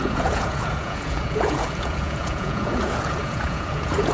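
Footsteps wading through shallow floodwater, sloshing and splashing every second or so, over a steady low mechanical hum.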